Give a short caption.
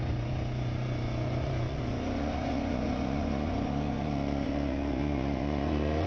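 Quad ATV engine idling.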